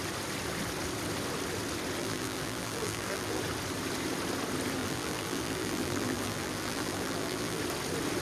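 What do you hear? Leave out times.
Water rushing steadily along a narrow irrigation ditch, a constant gushing flow over the channel bed.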